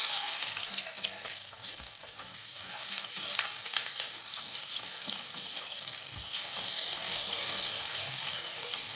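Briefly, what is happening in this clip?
Poha-and-potato fingers deep-frying in medium-hot oil in a kadai: a steady sizzle thick with fine crackling and popping as the fingers go in and bubble.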